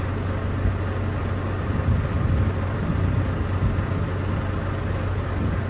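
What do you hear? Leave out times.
Heavy diesel engine idling steadily, with a few scattered knocks and clunks.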